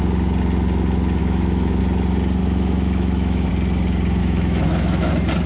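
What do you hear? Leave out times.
Kubota compact tractor's diesel engine running steadily, heard from the driver's seat.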